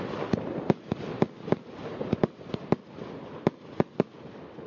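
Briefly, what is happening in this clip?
Vivid Pyrotechnics Gold Fever, a 75-shot 30 mm compound firework cake, firing: rapid volleys of sharp bangs as the tubes launch and the shells burst. It starts at once and goes in waves.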